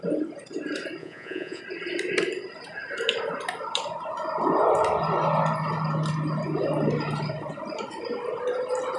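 Raindrops tapping and dripping on a clear plastic bird feeder, a scatter of sharp irregular ticks over a wet background. A low steady hum comes in for a couple of seconds past the middle.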